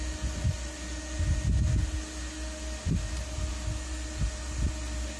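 Irregular dull low thumps and knocks from hands turning and repositioning the plastic swivelling heads of a dual USB dashboard fan, over a steady low hum with a faint constant tone.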